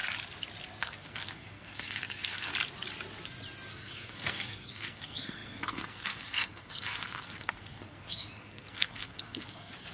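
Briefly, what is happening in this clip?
Small birds chirping in short calls at intervals, over frequent clicks and rustles from hands working marinated chicken pieces in a steel plate and handling banana leaves.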